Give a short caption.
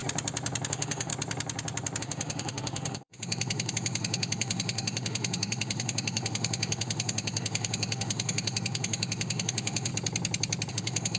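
Small boat's motor running steadily under way, with a low hum and a rapid, even pulse.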